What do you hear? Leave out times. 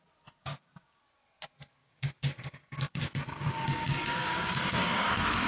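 HO-scale model diesel locomotive running on the track: the steady whir of its small electric motor and the rattle of its wheels on the rails.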